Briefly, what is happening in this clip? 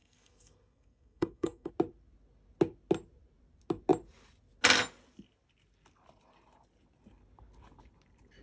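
Hard depilatory wax in a silicone bowl being handled with gloved fingers.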